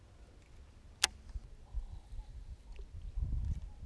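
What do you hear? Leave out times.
A spinning rod and reel being fished from a boat.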